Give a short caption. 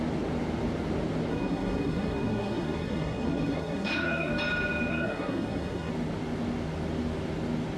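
Steady electrical hum of light rail trams standing at an underground platform, holding several even low tones.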